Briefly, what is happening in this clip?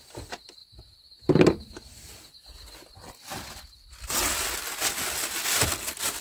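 Camp cookware being unpacked from a vehicle's cargo area: a few sharp knocks and clatters.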